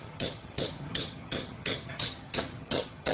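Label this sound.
hammer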